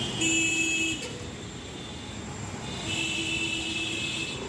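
Busy street traffic with motorbikes and scooters passing, and vehicle horns honking twice: a short honk about half a second in and a longer one about three seconds in.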